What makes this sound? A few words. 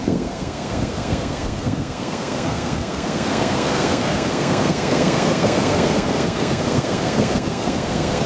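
floodwater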